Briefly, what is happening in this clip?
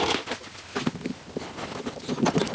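Handling noise of a braided-loom wiring harness being worked through a rubber grommet into a car door: irregular rustling, scraping and clicking of wires and plastic connectors against the door.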